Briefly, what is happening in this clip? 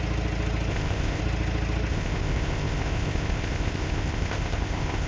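Forklift engine running steadily while it hoists a car engine out of its bay, with a few sharp clanks and knocks from the engine and its fittings shifting as it comes up.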